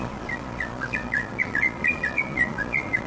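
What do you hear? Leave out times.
Yellow-vented bulbul singing.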